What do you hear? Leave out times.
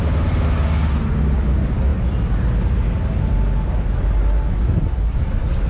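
Steady low rumble of wind on the microphone, with faint crowd voices.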